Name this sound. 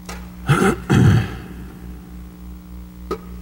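throat clearing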